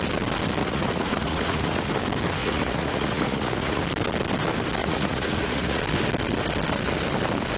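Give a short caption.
Diesel-electric freight locomotive running past at close range: a steady, loud engine rumble with the noise of the train rolling on the rails.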